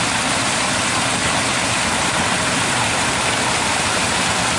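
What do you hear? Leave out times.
Muddy water rushing steadily through a shallow channel, an even, unbroken rush.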